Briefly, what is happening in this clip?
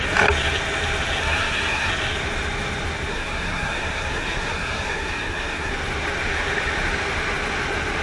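Steady wind rushing over a camera on a paraglider in flight, with a low rumble and faint steady whistling tones.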